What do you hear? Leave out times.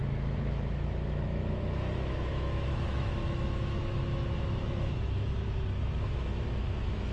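Motorcycle engine running on the move, its pitch rising and falling several times as it accelerates and eases off, over a steady heavy low rumble.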